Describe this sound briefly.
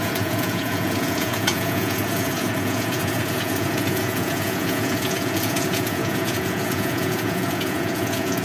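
A salmon head frying in hot oil in a wok: a steady, dense sizzle full of fine crackles and spits.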